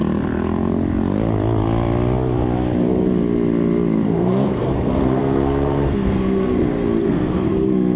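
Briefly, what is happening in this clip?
Honda CRF125F's single-cylinder four-stroke engine heard from on board the bike, its revs climbing and dropping again and again as it shifts through the gears and slows for corners on a dirt motocross track.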